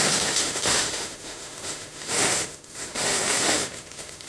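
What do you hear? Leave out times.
A plastic courier mailer bag and clear plastic wrapping crinkling and rustling as they are handled and torn open.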